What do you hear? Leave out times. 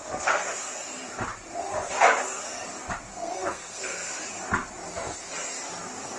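Irregular knocks and scratchy scuffs as a Norwegian Forest Cat kitten bats at and grapples a fluffy toy on a carpeted cat tree, paws and claws striking the platform and sisal post, over a faint steady hiss.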